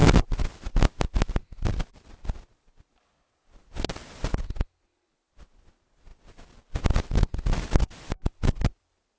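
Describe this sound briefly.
Microphone handling noise.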